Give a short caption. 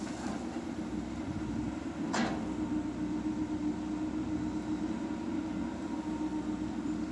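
Komatsu PC200 hydraulic excavator's diesel engine running steadily while it works.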